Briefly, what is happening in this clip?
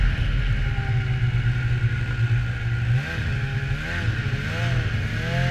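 Polaris SKS 700 snowmobile's two-stroke twin engine revving up and down again and again under the throttle, the pitch rising and falling many times.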